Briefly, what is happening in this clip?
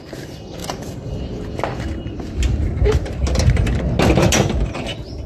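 A metal door being opened, with scattered clicks, knocks and footsteps.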